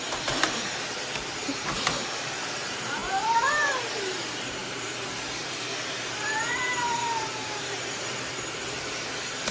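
Domestic cat yowling defensively at a vacuum cleaner: long drawn-out yowls that rise and fall in pitch, about 3.5 seconds in, again about 6.5 seconds in, and once more starting near the end, with a few sharp knocks in between.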